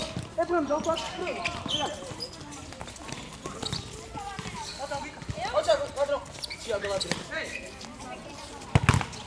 Aclimação, São Paulo - Young Brasilians playing soccer on a small playground
Close to the Aclimaçao Park, a few young people are playing soccer on a small playground (used as a basket playground too).
Recorded by a binaural Setup of 2 x Primo Microphones on a Zoom H1 Recorder
São Paulo - SP, Brazil